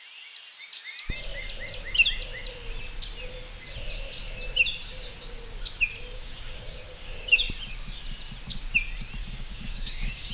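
Morning dawn chorus of several songbirds chirping and trilling, fading in from silence. A low rumble joins suddenly about a second in.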